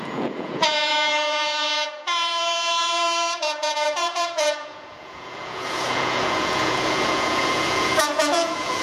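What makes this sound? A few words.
freight train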